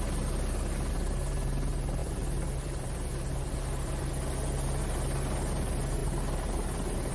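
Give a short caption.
Helicopter engine and rotor heard from inside the cabin: a steady, loud drone with a constant low hum.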